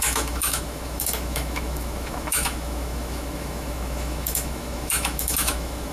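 Computer keyboard keys pressed a few at a time, sharp clicks in short scattered runs, over the steady low hum of a room fan.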